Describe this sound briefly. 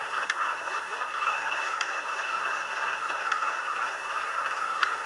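Class 37/9 Mirrlees diesel engine sound from a model locomotive's DCC sound decoder, played through a small speaker: the engine runs steadily at standstill.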